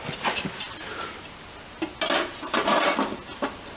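Thin sheet-metal panel being handled and bent by hand, giving faint metallic taps and scrapes, then two louder clanks about two and three seconds in.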